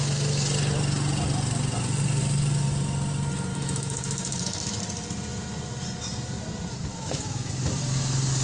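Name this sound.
tricycle engine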